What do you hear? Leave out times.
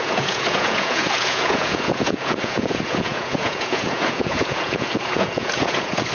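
Water rushing along the hull of a small wooden skiff under way on a Torqeedo 1003 electric outboard.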